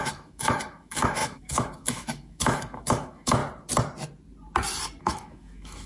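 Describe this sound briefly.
A kitchen knife chops green bell pepper on a wooden cutting board.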